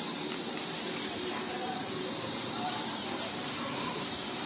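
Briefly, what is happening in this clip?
Steady high-pitched insect chorus droning without a break.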